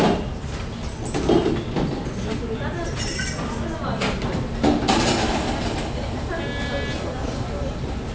Istanbul Ataturk International Airport, security check at gate 213
Atatürk Havaalanı, Bakırköy/Istanbul Province, Turkey, 13 October